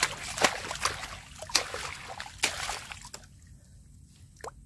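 Hands digging in wet tidal mud and shallow water: squelching and splashing with several sharp wet smacks, dying down after about three and a half seconds.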